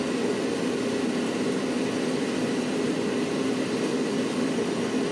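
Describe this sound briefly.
Steady mechanical hum with a constant hiss and a faint high whine, unchanging throughout, like a running ventilation fan or air conditioner.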